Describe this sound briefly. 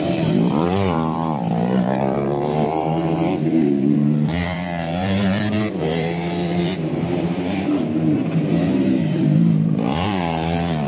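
Motocross dirt bike engines revving up and dropping back again and again as riders power through a dirt corner, with a steady lower drone underneath.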